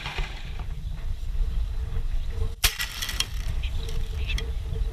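Wind buffeting the microphone as a low, uneven rumble. About three seconds in comes a sharp click, followed by a few light ticks and taps.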